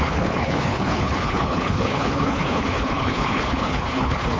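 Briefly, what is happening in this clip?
Tokiwa limited-express train, an E657 series electric multiple unit, running past and under the footbridge. A steady rumble of wheels on rail mixed with running noise, with a faint steady hum over it.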